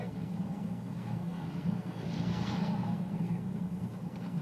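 Fishing boat's engine running with a steady low hum, with a brief hiss about two and a half seconds in.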